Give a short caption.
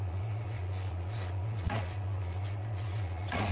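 A few light knocks and taps of hands, a ring and a plucked partridge against a glass chopping board while the bird is patted dry with paper towel and turned over. A steady low hum sits beneath them.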